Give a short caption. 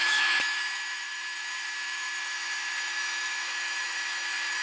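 TIG welding arc on aluminum sheet, running steadily as a buzzing hiss with a high whine.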